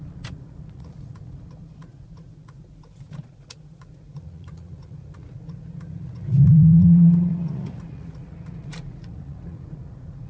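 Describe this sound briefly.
Chevy 5.3L V8 with a cold air intake, heard from inside the cab while driving.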